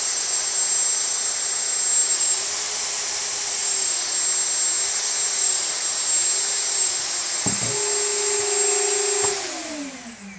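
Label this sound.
brushless motor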